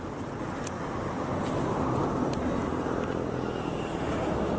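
Road traffic: a passing motor vehicle's engine and tyre noise swells over the first two seconds and then holds steady and loud.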